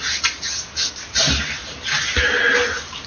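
Hands rubbing over a wet, partly shaved scalp to feel for missed spots: several faint, soft swishes about once a second.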